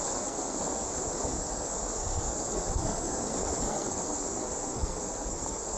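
Surf washing over shoreline rocks, a steady hiss, with wind buffeting the microphone in an uneven low rumble. A brief thump about four and a half seconds in.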